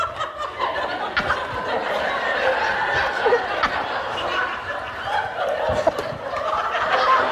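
Studio audience laughing steadily, with a few sharp clicks here and there.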